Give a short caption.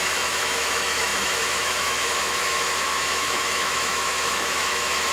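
Citizen L20 Type VII Swiss-type CNC lathe running its cycle dry, without coolant: a steady machine whine of several tones.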